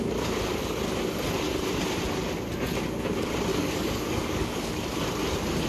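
Brush Bandit wood chipper running at full speed and chipping a log fed into its infeed: a steady engine drone under the continuous hiss and crunch of wood being cut and blown out of the chute.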